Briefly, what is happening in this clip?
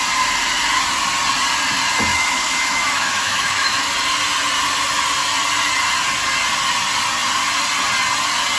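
Handheld hair dryer running steadily, a constant rush of blown air with a faint high whine, used to push poured paint around on a canvas.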